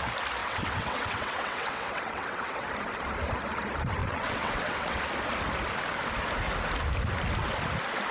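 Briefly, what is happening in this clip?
Shallow creek water rushing and splashing over stones where it pours out of a culvert pipe, a steady rush.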